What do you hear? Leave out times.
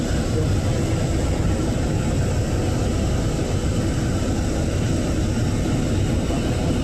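Boeing 777's twin turbofan engines at takeoff thrust through the takeoff roll and climb-out: a loud, steady jet engine noise, heaviest in the low end.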